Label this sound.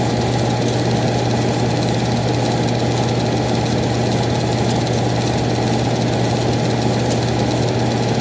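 furnace blower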